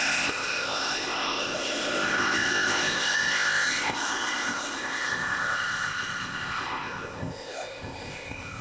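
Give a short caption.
Thunder Tiger Raptor 50 nitro RC helicopter flying manoeuvres: its two-stroke glow engine and rotors run continuously, the pitch sliding up and down as it flies.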